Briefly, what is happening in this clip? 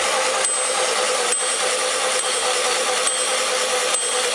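Daewoo toy washing machine running its wash: the small motor hums as the pulsator churns the water, and the built-in bell rings over and over in a steady rhythm. The bell was meant to ring only when the wash stops, but it rings throughout operation.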